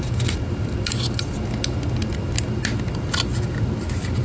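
Light plastic clicks and taps as a plastic fan duct is handled and pressed onto a plastic cooling-fan housing, with one sharper click a little before three seconds in.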